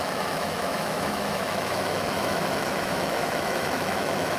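Handheld gas torch burning with a steady hiss, its flame heating a copper wire red-hot to anneal it.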